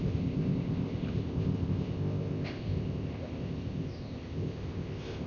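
Loaded container wagons of a freight train rolling past close by: a steady low rumble of steel wheels on rail, with a couple of faint clicks as wheels cross rail joints.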